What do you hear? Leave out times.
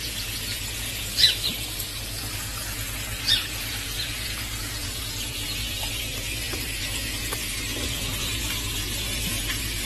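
Water pouring and trickling steadily into a koi pond, over a steady low hum, with a few brief high chirps now and then.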